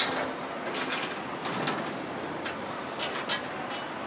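Cord running through the pulleys of a ceiling-hung clothes-drying rack as it is hauled by hand, with irregular sharp clicks and rattles from the pulleys and frame.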